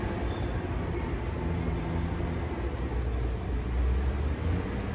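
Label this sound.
bulldozer engine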